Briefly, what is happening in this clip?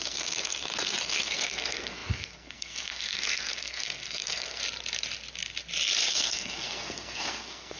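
Clear plastic shrink-wrap being torn and peeled off a Blu-ray case, crinkling in irregular bursts.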